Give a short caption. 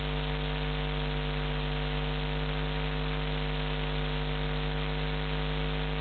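Steady electrical mains hum: a low buzz with a stack of overtones that never changes, likely interference picked up on the webcam's audio line.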